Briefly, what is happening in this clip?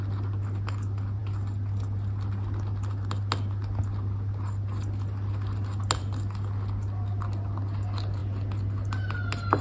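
Small metal spatula stirring and scraping a paste of clay powder and urushi lacquer in a small ceramic dish: faint scratching with a few light clicks, over a steady low hum.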